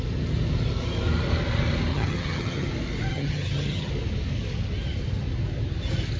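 A low, steady, engine-like hum of a motor running in the background.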